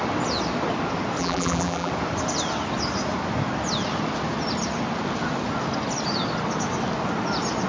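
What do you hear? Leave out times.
A flock of Japanese pied wagtails (white wagtail, Motacilla alba lugens) calling to one another at their communal roost, with many short, high, sharp calls in quick succession.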